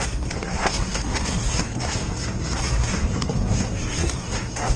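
Water sloshing and lapping against a kayak hull as it moves through shallow water, with a few small splashes and drips over a steady low rumble.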